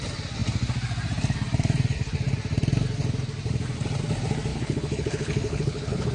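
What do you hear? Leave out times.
Small motorcycle engines, among them a Honda CRF250L's single-cylinder engine, riding down a gravel track toward the microphone.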